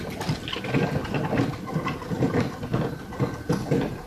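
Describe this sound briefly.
Ryobi electric riding mower's drive motor whining steadily as it pulls away.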